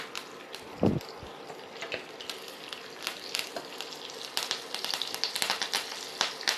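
Hot oil sizzling and crackling in a frying pan as cumin seeds, dried red chillies and fresh curry leaves temper, the crackle of a tadka. A metal slotted spatula stirs through the pan in the second half, when the crackling grows denser, and there is a brief low thud about half a second in.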